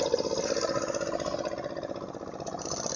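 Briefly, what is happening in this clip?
Small fishing boat's inboard engine running steadily.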